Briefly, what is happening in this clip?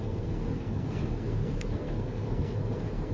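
Diesel locomotive under way, heard from inside its cab: a steady low engine rumble mixed with wheel-on-rail noise, with occasional faint ticks and rattles.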